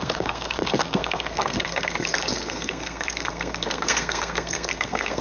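Hot oil bubbling and crackling in a small tabletop deep fryer as fugu karaage fries, a steady sizzle with many small pops and a few sharper clicks.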